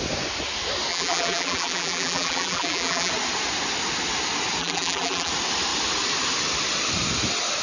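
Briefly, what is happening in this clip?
Steady rush of a tall waterfall pouring into its plunge pool.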